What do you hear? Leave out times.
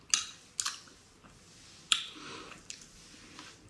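Eating a bowl of rice porridge: a metal spoon clinking and scraping against a glass bowl several times, with faint chewing in between.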